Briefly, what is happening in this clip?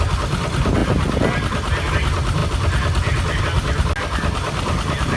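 Steam traction engine driving a long flat belt to belt-driven machinery, running with a steady low mechanical drone.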